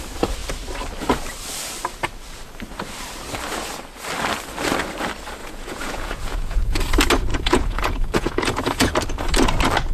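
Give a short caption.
iKamper Skycamp rooftop tent being packed away: fabric rustling, zipping and scraping as the canvas is folded in.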